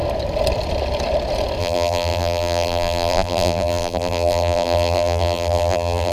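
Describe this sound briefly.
Bicycle ride heard from a camera mounted low on the bike: a steady wind rumble on the microphone, with tyres and frame rattling over stone paving and city traffic behind.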